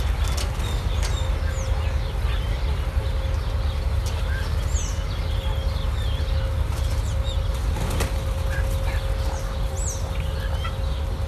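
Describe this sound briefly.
Scattered short, high bird chirps over a steady low rumble and a faint constant hum.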